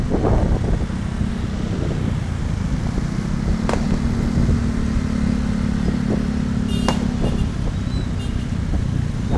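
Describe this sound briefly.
Honda Vario 125 scooter's single-cylinder engine running steadily under way in city traffic, with road and wind noise. A few sharp cracks are scattered through.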